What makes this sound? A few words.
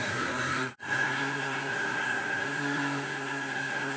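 leaf blower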